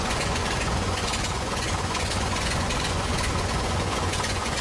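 Lycoming IO-390 four-cylinder aircraft engine idling low, at about 550 to 600 rpm, heard from inside the cockpit. It runs steadily but a little rough at this low idle.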